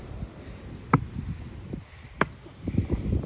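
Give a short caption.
Sledgehammer striking the top of a wooden stake, driving it into the ground.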